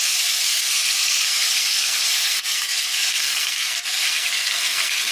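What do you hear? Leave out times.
Wet green herb-and-chili puree hitting hot oil with cumin seeds: a loud sizzle starts suddenly and goes on as a steady hiss of frying, with a few faint taps now and then.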